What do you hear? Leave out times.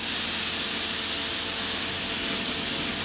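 Steady noise of running drilling rig machinery: a constant loud hiss over a low hum, with a couple of faint knocks.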